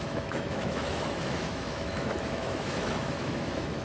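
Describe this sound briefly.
Steady low rumble and hum from a passing 1949 steam-turbine Great Lakes bulk freighter, with a faint constant tone over it, mixed with wind buffeting the microphone.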